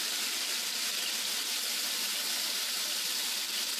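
Marinated chicken pieces shallow-frying in hot oil in a frying pan: a steady, even sizzle.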